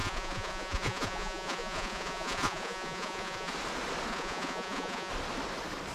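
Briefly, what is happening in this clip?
Steady rushing of flowing water from a fast mountain river or stream.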